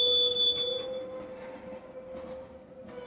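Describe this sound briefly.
Steel wheels of vintage Rotterdam trams squealing against the rails as they grind round tight curves of track. Several shrill tones sound together, swelling and fading again and again over a steady lower squeal.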